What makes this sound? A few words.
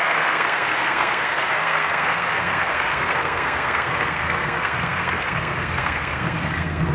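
applause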